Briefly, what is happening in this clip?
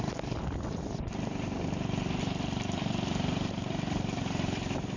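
Motorbike engine running while riding along a street, with road and wind noise on the microphone.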